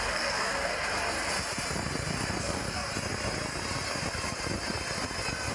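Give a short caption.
Band sawmill cutting lengthwise through a red meranti log.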